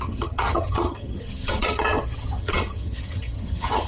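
A spoon scraping and tapping as yogurt is scooped from its cup into a plastic food-chopper bowl, with a scatter of small clicks and knocks, a few sharper ones among them.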